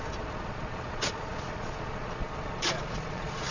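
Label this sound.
snow shovel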